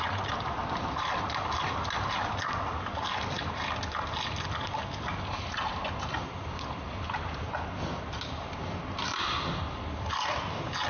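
Giant panda biting and chewing a piece of raw carrot, a run of irregular wet crunches, with a few louder bites near the end.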